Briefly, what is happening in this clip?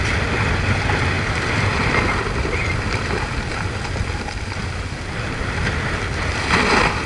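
Edges sliding and scraping over packed snow on a downhill run.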